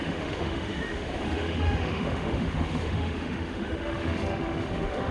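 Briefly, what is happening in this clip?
Boat engine running nearby with a low steady rumble, under faint distant voices.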